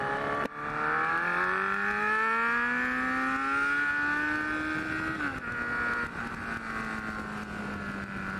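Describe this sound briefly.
Kawasaki Z1000's inline-four on an open exhaust (just the pipe, no silencer) accelerating through the gears. Its pitch climbs and drops sharply at each shift.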